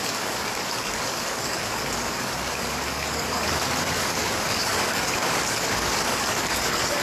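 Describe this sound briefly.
Heavy rain falling steadily, with water pouring off a roof edge onto the ground.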